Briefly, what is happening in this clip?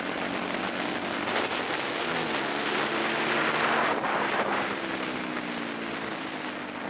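Single-cylinder 125 cc four-stroke race motorcycle engine heard from an onboard camera, revving up and dropping back through the gears as it laps the track.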